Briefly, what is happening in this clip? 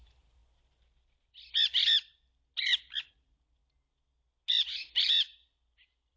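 Parrots at a seed feeder calling: scattered chattering and short squawks.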